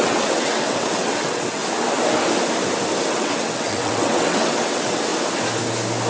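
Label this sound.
rowing machine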